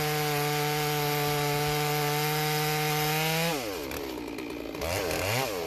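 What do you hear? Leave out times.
Large two-stroke chainsaw cutting through logs. The engine labours at steady, held-down revs in the cut.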